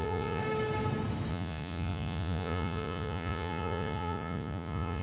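A vehicle horn sounds two long, steady notes, the first about a second and a half, the second about two and a half seconds, over a constant rushing noise.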